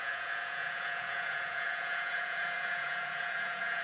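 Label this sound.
model locomotive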